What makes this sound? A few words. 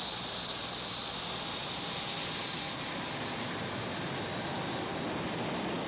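jet engine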